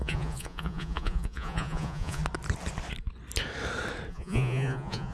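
Close-miked ASMR mouth sounds: wet lip smacks, kisses and clicks made with the lips against a foam microphone cover, mixed with breathy inaudible whispering. A longer breath comes about three seconds in.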